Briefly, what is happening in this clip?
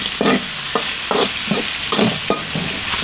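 A metal spatula scrapes and knocks against a steel wok as chopped frog meat with chilies and garlic is stir-fried, over a steady sizzle of hot oil.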